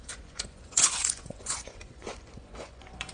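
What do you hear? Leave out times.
Close-miked crunching of a crisp papad being bitten and chewed, a run of sharp crackling snaps.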